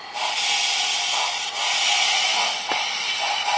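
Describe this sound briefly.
Sound decoder of an HO scale Union Pacific Big Boy model steam locomotive.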